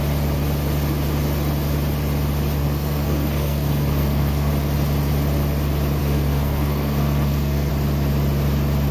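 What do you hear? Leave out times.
Large sawmill band saw running steadily as its blade cuts lengthwise through a big log: a loud, even drone with a deep, constant motor hum underneath.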